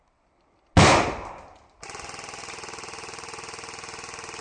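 A single loud bang about a second in, dying away over about a second. About a second later an airsoft gun fires a long full-auto burst, a steady rapid rattle that cuts off suddenly.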